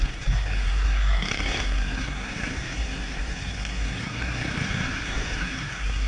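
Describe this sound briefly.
Husqvarna dirt bike engine being ridden on a dirt trail, revving up and down with the throttle. Sharp knocks and rattles from the bike come over bumps.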